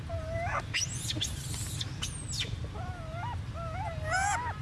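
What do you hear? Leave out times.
Baby macaque giving short, squeaky calls that rise and fall in pitch.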